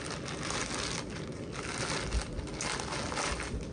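Plastic packaging crinkling irregularly as it is handled in the hands.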